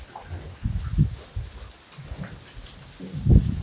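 Beef cattle in a barn pen, with irregular low thuds and rustling as the animals shift about, loudest about a second in and again near the end.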